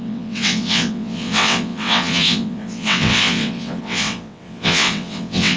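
Soft, scattered clicks and rustles of a toddler eating, roughly one or two a second: a spoon working in a rice bowl and small mouth and hand noises, over a steady low hum.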